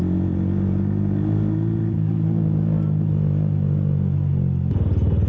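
Yamaha R15 V3 motorcycle's single-cylinder engine running at a steady cruise, its pitch easing slightly down. About four and a half seconds in it drops to a lower, pulsing beat as the throttle closes and the bike begins to slow.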